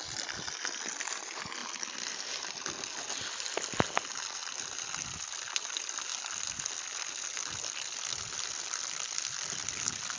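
Steady splashing hiss of a thin stream of water pouring onto muddy ground, with a couple of sharp clicks about four seconds in.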